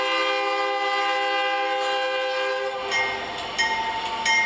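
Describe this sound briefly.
Norfolk Southern diesel freight locomotive's air horn.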